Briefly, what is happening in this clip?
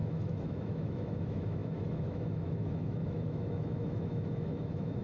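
Steady cabin noise of a Jetstar Asia Airbus A320 on its descent: a low rumble of jet engines and airflow with faint steady hums on top, unchanged throughout.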